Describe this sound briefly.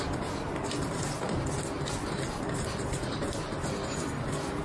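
Clicks and small knocks as a phone is seated and clamped in a tester's fixture.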